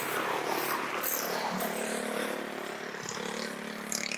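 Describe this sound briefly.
A motor vehicle's engine passing close by.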